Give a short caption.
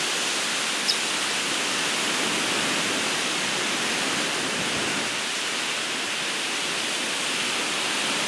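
Ocean surf breaking on a beach: a steady rushing of waves with no distinct individual crashes, and a few brief faint ticks.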